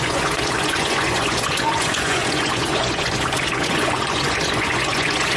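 Red stew sauce sizzling and bubbling in a frying pan on the stove: a steady sizzle full of fine crackles.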